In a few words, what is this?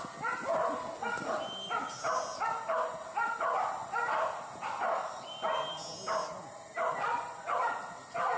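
dog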